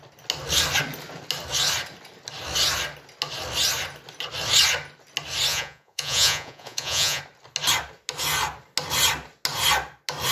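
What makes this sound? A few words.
metal file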